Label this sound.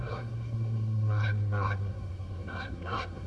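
goose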